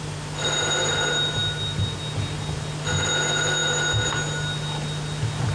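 A telephone ringing faintly, three rings a few seconds apart.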